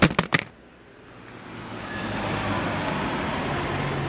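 A few sharp knocks from the camera being handled, then the rumble of a road vehicle's engine and tyres, growing louder from about a second in and holding steady.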